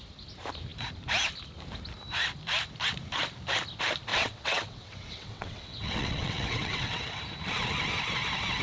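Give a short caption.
Cordless drill with a whisk-type mixing attachment churning a thick mud in a steel bowl.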